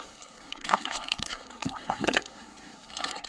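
A hand sloshing and rummaging through shallow creek water over the bed. A splash at the start is followed by short bursts of splashing and gurgling about a half, two, and three seconds in.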